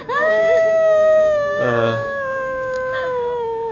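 A woman wailing as she cries: a long, high, drawn-out cry held for over a second, a brief break near the middle, then a second long cry that slowly falls in pitch.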